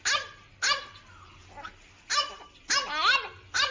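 A dog barking in about five short, pitched barks with uneven gaps between them.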